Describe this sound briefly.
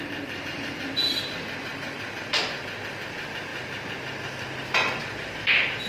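Snooker balls clicking.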